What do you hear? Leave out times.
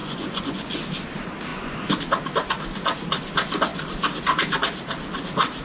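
Pointed wooden stylus scraping the black coating off a scratch-art page in quick, short, repeated strokes, in runs with brief pauses.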